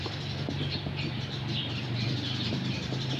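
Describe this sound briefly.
Eurasian tree sparrows chirping in many quick, short notes, with a few light taps among them, over a steady low hum.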